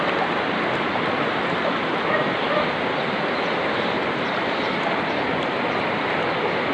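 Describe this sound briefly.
Fast-flowing floodwater of a swollen river rushing past in a steady, even wash of water noise.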